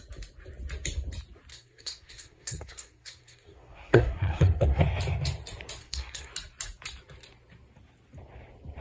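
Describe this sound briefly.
Dogs' claws ticking and clicking on a hardwood floor as they play.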